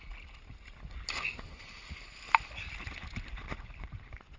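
Water sloshing and lapping around a waterproof action camera held at the river's surface, heard as a low rumble with splashy noise. One sharp click about halfway through.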